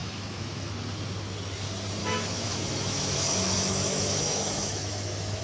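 Road traffic noise under a steady low hum, with a short vehicle horn toot about two seconds in.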